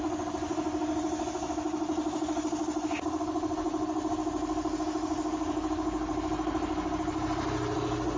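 Air compressor supplying a paint spray gun, running steadily with a fast, even pulse.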